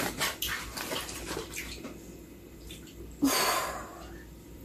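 Mostly quiet, with a few faint taps from handling paper food boxes on a table in the first second, and one short breathy noise about three and a half seconds in.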